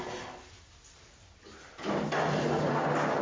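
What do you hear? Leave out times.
Wooden dining furniture dragged across a wood floor.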